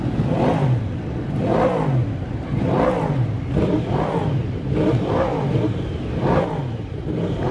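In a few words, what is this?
motorcycle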